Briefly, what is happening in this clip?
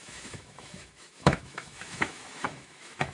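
White plastic bag rustling and crinkling as an item is pulled out of it by hand.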